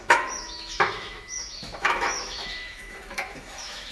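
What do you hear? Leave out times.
Hand-operated rebar stirrup bender in use: the steel bar and bender knock, clink and scrape against the bender's pins and the steel table as the lever is swung, in irregular metallic clicks with some brief ringing.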